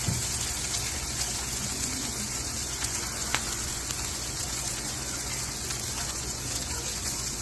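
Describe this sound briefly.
Burger patty and sliced onions frying in a skillet, making a steady high sizzle with a crackle of grease now and then.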